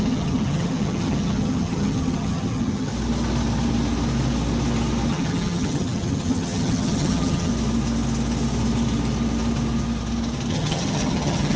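A 20 hp Massey Ferguson tractor running steadily under load with its bush hog rotary mower cutting through weeds and brush, a constant humming drone over a rushing mechanical noise.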